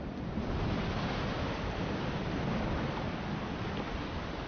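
Ocean surf surging and breaking against the rocks below, a wash of noise that swells about half a second in and eases near the end, with some wind on the microphone.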